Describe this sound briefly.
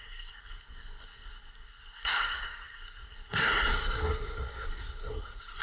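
Sharp bangs with a ringing tail: a short hiss.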